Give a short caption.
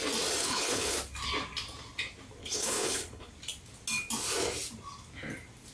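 Metal chopsticks clicking against bowls and a pot while ramyeon is eaten.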